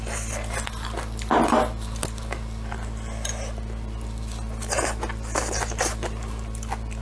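A ceramic plate set down with a short clatter about one and a half seconds in, then a sharp click and, later, soft clicks of wooden chopsticks against the plate and quiet mouth sounds as food is picked up and eaten. A steady low hum runs underneath.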